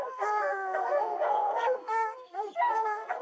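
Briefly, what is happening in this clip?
A pack of hunting hounds baying and howling nonstop at the foot of a tree, many voices overlapping. This is their tree bark, the sign that a bear is treed above them.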